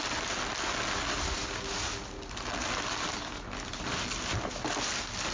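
Parcel packaging rustling and crinkling as it is handled, in uneven handfuls with short gaps.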